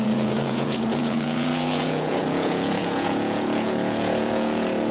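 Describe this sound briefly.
Ford 427 V8 race-car engine running hard, its pitch rising and falling repeatedly as the car is driven through turns.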